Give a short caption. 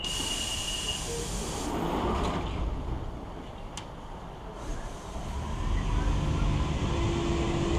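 A 1992 stock London Underground Central Line train pulling out of the station.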